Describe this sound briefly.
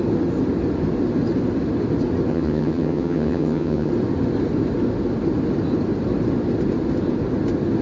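Steady low rush of jet airliner cabin noise in cruise flight: engine and airflow noise heard from inside the passenger cabin.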